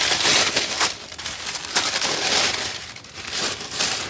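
Thin tissue-paper wrapping crinkling and rustling as it is pulled open and crumpled by hand, in irregular bursts of crackle that ease off briefly near the end.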